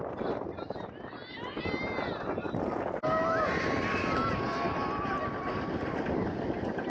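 Spectators and players shouting and calling at a soccer match. About three seconds in, the sound breaks off suddenly and comes back as a louder crowd murmur, with one voice holding a long call.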